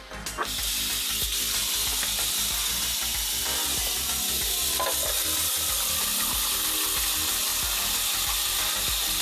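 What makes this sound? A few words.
faucet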